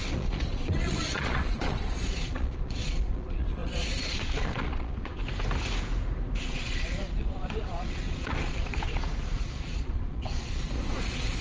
09.09.2008 20:15
fischstand weg, arbeiter kehren die strasse
fish stand gone, workers cleaning the street
berlin, 9 September 2008